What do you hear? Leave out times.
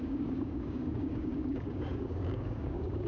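Waszp foiling dinghy under way.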